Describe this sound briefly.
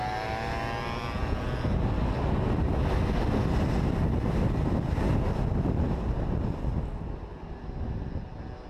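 Yamaha scooter engine running with a wavering pitch at low speed in traffic.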